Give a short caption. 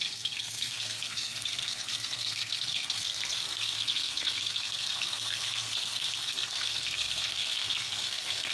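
Fish slices sizzling and crackling in hot oil in a wok.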